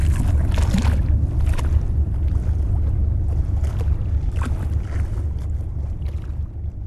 Normandie, France - Enormous boat
An enormous gas supertanker is passing by on the Seine river, going to Rouen. It makes big waves with the boat track.